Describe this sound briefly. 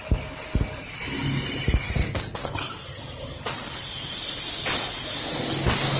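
Automatic circular-hemming sewing units running, with a loud steady hiss of compressed air throughout.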